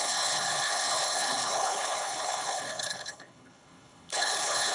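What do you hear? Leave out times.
Warn M8000 winch's electric motor and gear train running with a steady whine, operated from the handheld remote.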